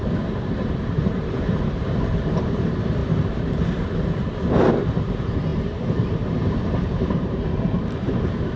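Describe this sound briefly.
A passenger train carriage running along the rails, a steady rumble and rattle of wheels and coach heard by an open window.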